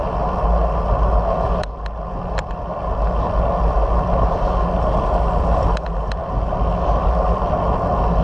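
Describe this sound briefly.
Steady wind rush and road rumble on a bicycle-mounted camera riding along at speed, with a few faint clicks and brief dips in the noise.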